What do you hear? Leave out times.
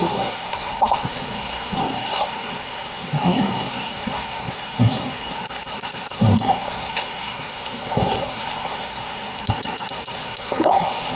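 Underwater water noise and sloshing from a swimmer's movements, with three short runs of rapid, evenly spaced clicks from sperm whales, about five to seven clicks each.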